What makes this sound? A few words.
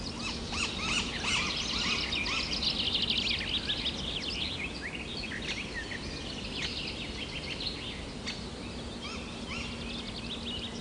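songbird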